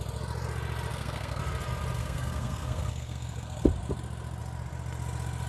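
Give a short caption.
Wood-Mizer LT40 sawmill's engine running steadily at idle.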